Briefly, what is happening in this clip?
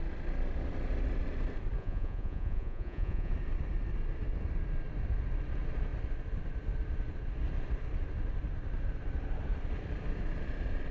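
Honda CRF300L Rally's single-cylinder four-stroke engine running under way, its pitch rising and falling with the throttle. Under it is a constant low rumble of wind on the microphone.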